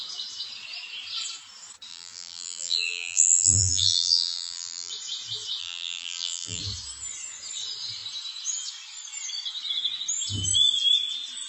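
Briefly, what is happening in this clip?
Birds chirping and twittering in repeated high calls.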